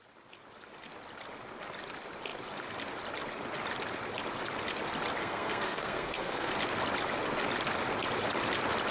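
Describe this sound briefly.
A stream's running, trickling water fades in slowly from silence and grows steadily louder.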